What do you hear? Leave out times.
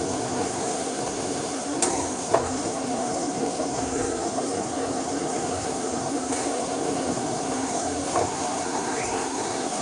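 CNC router running: a steady machine hum with a constant whining tone over a hiss.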